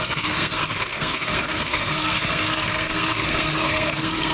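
Electric hand mixer running steadily with a constant motor hum, its beaters whisking eggs and sugar and rattling against a glass bowl.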